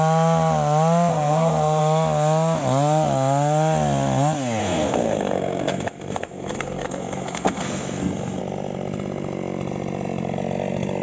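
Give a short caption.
Falcon two-stroke chainsaw at full throttle cutting through a tree trunk, its pitch wavering under load.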